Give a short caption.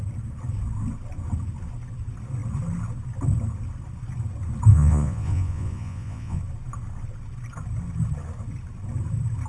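Outrigger canoe being paddled: water washes along the hull under a gusty low wind rumble on the hull-mounted camera's microphone.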